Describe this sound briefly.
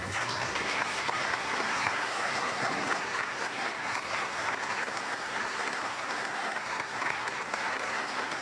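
A few scattered claps.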